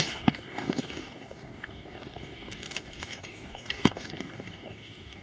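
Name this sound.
cooking utensils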